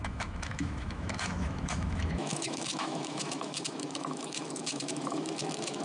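Black PLA 3D-printed Tetrahexaminx twisty puzzle being scrambled by hand: its plastic pieces click as the faces are turned. A few scattered clicks at first, then a fast, dense clatter of clicks from about two and a half seconds in, where the footage is sped up fourfold.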